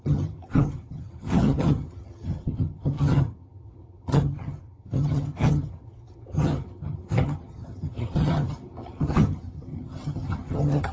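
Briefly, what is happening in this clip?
Golden retriever nosing and snuffling through cardboard jigsaw puzzle pieces on a tabletop.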